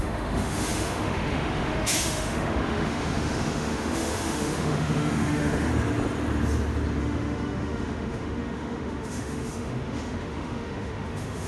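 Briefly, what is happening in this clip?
Electric-locomotive-hauled passenger train of LHB coaches running past along the platform.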